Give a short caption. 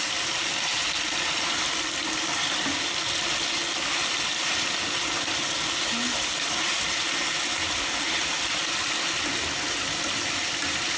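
Chicken drumsticks sizzling steadily as they fry in oil in a steel wok.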